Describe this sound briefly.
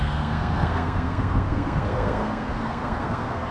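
City street traffic: vehicle engines running and passing, with a low hum that rises and falls in pitch.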